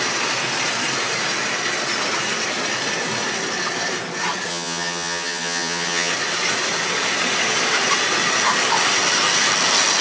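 Tri-ang model train running on the track, a steady electric-motor hum and wheel rumble with a faint high whine, growing louder as it comes past close by near the end.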